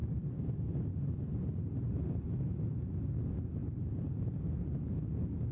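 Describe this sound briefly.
Steady low rumble of a Boeing 777-300 in flight, engine and airflow noise heard inside the cabin at a window seat.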